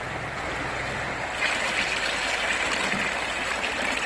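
Shallow river running over stones. From about one and a half seconds in, water splashes and trickles as it pours out of a plastic container back into the river while pink salmon roe is rinsed in it.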